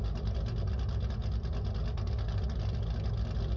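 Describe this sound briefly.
Jeep V8 exhaust heard right at the twin tailpipes, the engine idling steadily with no revving.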